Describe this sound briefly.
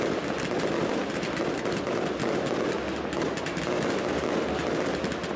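Fireworks finale: a dense barrage of shells bursting and crackling.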